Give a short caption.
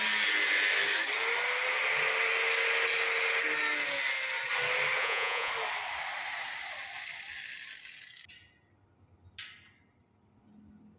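Angle grinder cutting through steel: a loud, steady whine and grinding hiss whose motor note dips and recovers as the disc bites into the metal.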